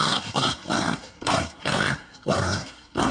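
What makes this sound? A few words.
wild boar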